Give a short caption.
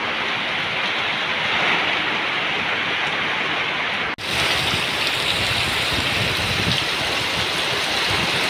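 Heavy typhoon rain pouring down with gusting wind: a steady, dense hiss, with low gusty rumbles of wind on the microphone now and then.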